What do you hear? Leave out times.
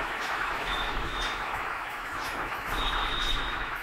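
Low steady hiss of microphone room noise with a few faint computer-keyboard key clicks as a word is typed.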